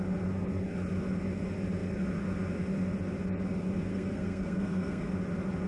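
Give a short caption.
Steady in-flight noise inside a KC-135R tanker's boom pod: a constant rush of airflow with a low, even hum underneath.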